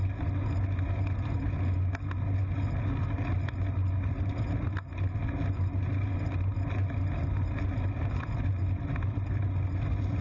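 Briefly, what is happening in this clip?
Steady, loud low rumble of a bicycle riding along a street, picked up by a GoPro camera mounted on the bicycle's seat post.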